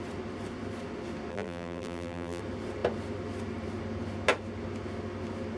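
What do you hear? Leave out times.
Scattered light taps and knocks of a brush working over the rusted top of a metal electrical box.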